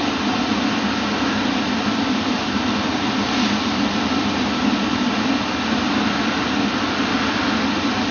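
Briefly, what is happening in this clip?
Air compressor for an airbrush running with a steady hum.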